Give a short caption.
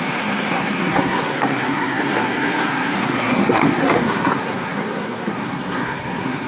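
Street traffic noise: cars idling while stopped at a red light close by.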